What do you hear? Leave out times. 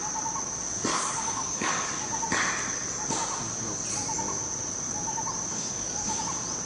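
Insects droning steadily at a high pitch.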